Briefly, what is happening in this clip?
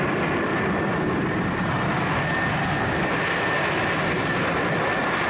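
Airbus A330-300 airliner's jet engines on the landing rollout, rising to a loud rush with a high whine just after the nose wheel comes down, typical of reverse thrust.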